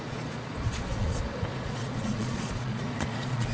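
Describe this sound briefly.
Corner of a steel Strainrite fencing spade being chopped into turf to mark out a hole outline.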